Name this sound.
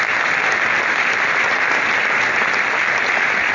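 applause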